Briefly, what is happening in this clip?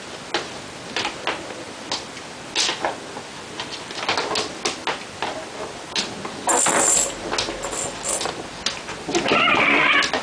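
Bengal kittens at play on a wooden floor.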